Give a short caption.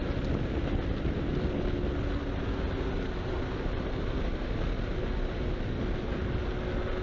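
KTM RC 390's single-cylinder engine running hard at highway speed.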